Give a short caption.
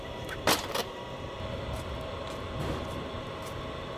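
Two-wheeled hand truck stacked with wooden crates being wheeled over concrete, the crates knocking and rattling.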